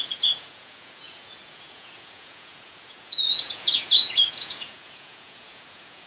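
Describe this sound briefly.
Blue-and-white flycatcher singing: two short phrases of high, clear notes.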